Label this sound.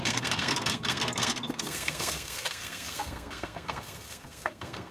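trailer hitch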